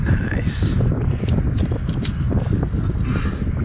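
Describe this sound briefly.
Metal climbing gear (carabiners and cams on a harness rack) clinking and rattling as a climber moves up a granite crack.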